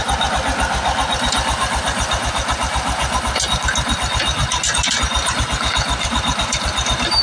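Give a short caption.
A low, steady, rapidly pulsing rumble like a running engine.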